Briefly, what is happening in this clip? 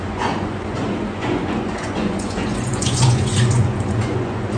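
Water running from a tap into a sink.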